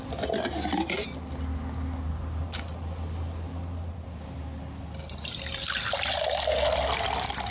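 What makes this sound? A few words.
water pouring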